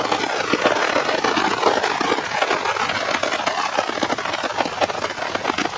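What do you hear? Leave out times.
Steady rain falling, a dense even patter with no let-up.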